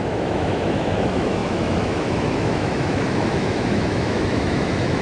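Small rocky creek rushing over boulders and through a riffle: a steady rush of water.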